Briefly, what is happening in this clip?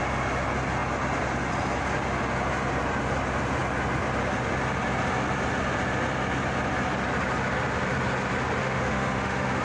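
Garlic bulb breaking machine running steadily under load as bulbs are fed through it: a constant low motor hum under a loud, even rattling clatter.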